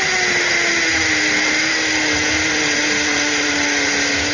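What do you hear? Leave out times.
Bauer cordless drill boring anchor holes into a concrete floor through a steel base plate. The motor whine sags in pitch as the bit loads up, and the drill stops and restarts several times.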